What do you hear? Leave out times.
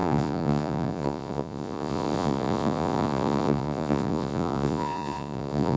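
1904 open-sided electric tramcar running on street track, its wooden body rattling and clattering steadily.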